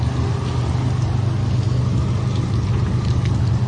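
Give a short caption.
Kinetic bucket fountain.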